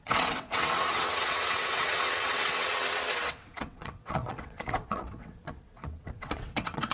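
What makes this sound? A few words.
electric ratchet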